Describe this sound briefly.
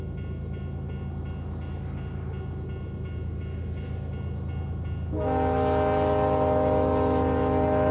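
Diesel locomotives of a BNSF coal train rumbling steadily and slowly growing louder as they draw near.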